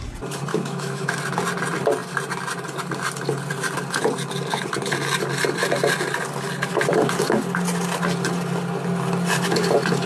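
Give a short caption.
Hands handling a wooden subwoofer enclosure: knocks, taps and scrapes against the box and rustling of the fibre wadding inside it.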